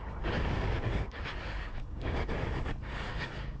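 Wind rushing over the microphone with the low rumble of a motorcycle moving along the road, steady with small swells in level.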